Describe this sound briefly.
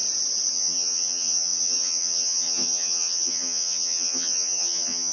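A steady, high-pitched insect chorus drones without a break, with a few faint taps underneath.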